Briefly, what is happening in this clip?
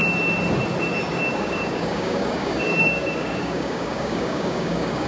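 Kubota SVL95-2S compact track loader's diesel engine running steadily as the machine drives and turns on a concrete floor.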